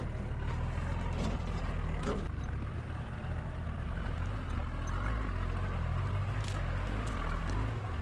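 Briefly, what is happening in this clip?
Nissan GQ Patrol's engine running low and steady as the four-wheel drive crawls through a muddy, rocky creek bed, with a few short knocks.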